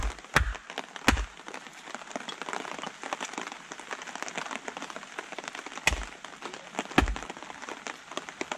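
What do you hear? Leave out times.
A hatchet chopping small pieces of wood on a chopping block.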